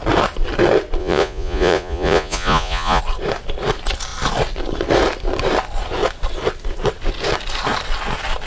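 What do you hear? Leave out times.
Crushed ice being bitten, chewed and broken apart by hand, as a dense run of quick crunches and crackles.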